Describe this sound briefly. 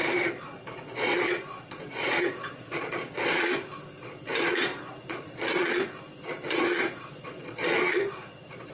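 A steel hand-plane iron held at a fixed angle in a homemade sharpening jig, drawn back and forth over an abrasive sharpening stone.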